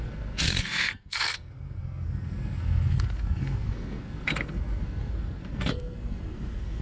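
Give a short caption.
HART 1/2-inch drive impact wrench with a 21 mm socket hammering rusty lug nuts loose, a steady fast rattle in long runs.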